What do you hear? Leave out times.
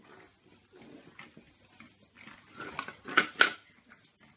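Pug puppies play-fighting, making short growls and yips in irregular bursts.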